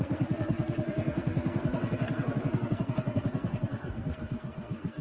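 A small vehicle engine running at steady, low revs, making a regular throb of about seven to eight beats a second with a steady hum above it.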